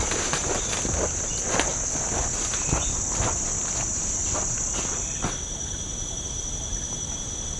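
Rainforest insect chorus, a steady high-pitched buzz, with a second, lower insect tone joining about two-thirds of the way through. Footsteps on the forest floor sound over the first half.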